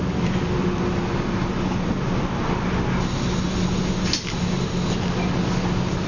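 Scania DC9 five-cylinder diesel of a Scania K280UB city bus running steadily, with a low steady hum under road and body noise, heard from on board. A sharp knock sounds near the end.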